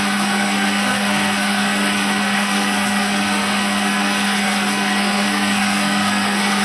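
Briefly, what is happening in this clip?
CNC vertical mill-turn machine running steadily while milling holes in a large metal ring: an even machine hum with a strong steady low tone and fainter steady tones above it, unchanging throughout.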